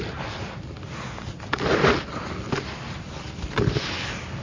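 Hands crumbling lumps of red dirt and letting it fall into a plastic basin: gritty crunching and pattering with sharp little cracks, and two louder crunches about two and four seconds in.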